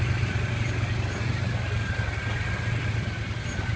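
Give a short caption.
Off-road vehicle engine running steadily at trail speed, heard from on board the machine.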